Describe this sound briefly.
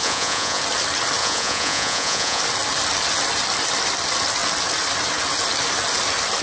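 Keema (minced meat) sizzling steadily in a frying pan.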